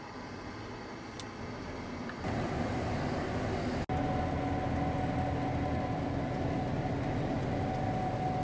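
Combine harvester running, heard from inside the cab: a steady machine drone that steps up louder about two and a half seconds in, with a steady whine joining and holding as the machine cuts soybeans with its draper head.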